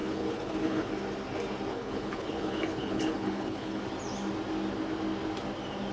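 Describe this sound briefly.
Steady electrical hum of an electric melting furnace, a low drone made of several even tones.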